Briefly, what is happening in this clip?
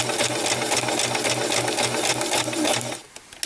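Baby Lock Xscape BL66 sewing machine running a zigzag stitch.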